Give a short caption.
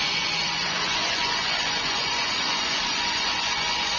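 Bandsaw mill running steadily while sawing red meranti into boards: a constant whine over dense sawing noise.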